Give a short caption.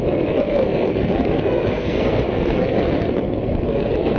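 Wind rushing and buffeting over the microphone of a scooter riding at speed, with the road and engine noise underneath.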